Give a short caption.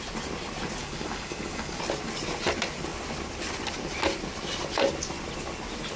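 Scattered knocks, taps and clatter of a plastic meter box and hand tools being handled and set down on a wooden board.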